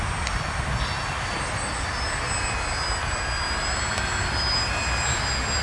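Radio-controlled scale model aircraft flying overhead, heard as a thin high whine that wavers slightly in pitch, over a steady low rumble.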